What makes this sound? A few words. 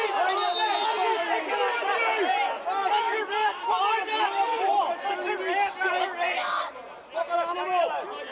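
crowd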